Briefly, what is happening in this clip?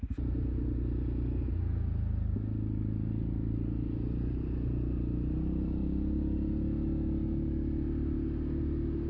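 CFmoto CForce 450L ATV's single-cylinder engine running while under way, its pitch shifting a few times with the throttle.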